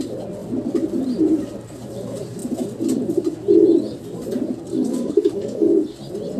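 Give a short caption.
Domestic pigeons cooing in a loft: many low coos overlapping without a break.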